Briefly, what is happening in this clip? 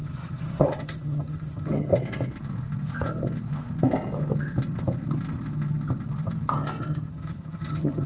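Hands kneading and squishing a dimsum meat-and-flour mixture in a pot, with soft irregular pats and taps, over a steady low hum.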